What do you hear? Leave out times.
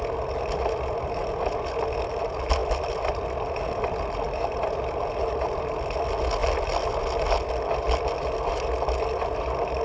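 Steady rolling noise of a bicycle on asphalt, with wind rumbling on a handlebar-mounted camera: a constant mid-pitched hum over an uneven low rumble.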